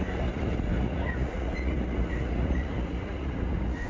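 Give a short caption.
New Jersey Transit push-pull commuter train running past close by, with an electric locomotive pushing at the rear.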